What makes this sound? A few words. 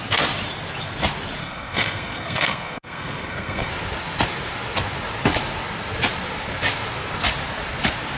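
chopping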